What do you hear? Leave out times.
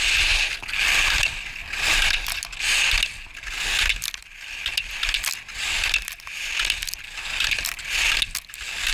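Atomic race skis carving and scraping on firm, corduroyed snow through quick slalom turns.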